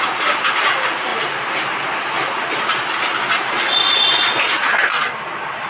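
Raw pumpkin being grated on a stainless steel grater over a steel plate: rhythmic rasping strokes, several a second, as the flesh is rubbed down the blades.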